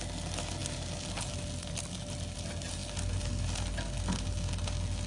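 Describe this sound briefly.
Masala-coated chicken drumsticks sizzling and crackling on a wire grill rack over an open gas-burner flame, with the steady hiss of the burner under scattered small crackles.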